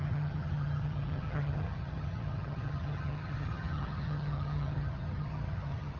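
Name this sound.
vehicle engine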